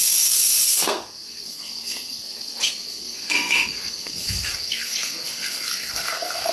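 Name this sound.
pressure cooker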